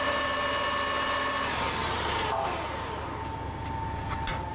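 Small lathe running with a steady whine while fine emery cloth polishes a spinning valve stem. It is switched off about two seconds in and winds down in falling pitch, leaving a quieter steady machine hum, with a sharp click near the end.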